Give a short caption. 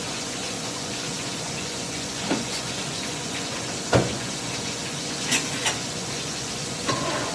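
Food sizzling steadily in a hot frying pan.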